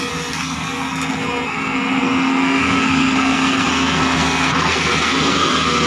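JCB crawler excavator's diesel engine running under working load, with a steady whine over it, getting louder about two seconds in as the boom lifts the bucket of earth.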